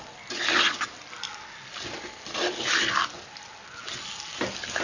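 Wooden spoon stirring pieces of mutton fat frying in oil in a clay pot: a wet, sizzling swish about three times, half a second in, about three seconds in and near the end.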